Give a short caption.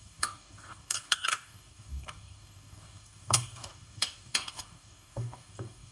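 A metal spoon stirring minced pork through simmering coconut milk in a nonstick saucepan: irregular clicks, knocks and scrapes of the spoon against the pan over a low, steady bubbling hiss.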